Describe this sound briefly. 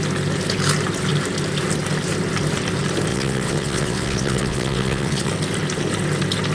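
Würth Biomatic bio parts washer running: cleaning fluid pours and trickles from the flow-through brush and flexible nozzle onto an aluminium intake manifold over the steady hum of the washer's pump. A few light knocks of the brush against the metal.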